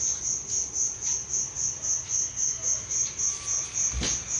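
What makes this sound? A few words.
cricket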